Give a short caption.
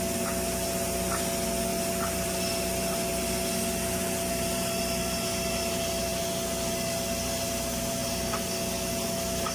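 Automatic girth welding machine running along a horizontal tank seam on a submerged-arc capping pass: a steady machine hum made of several held tones over a low, even pulsing.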